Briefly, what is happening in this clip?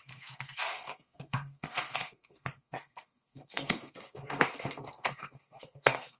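Trading-card box and packs being handled and torn open: irregular rustling, scraping and tearing of cardboard and paper pack wrappers.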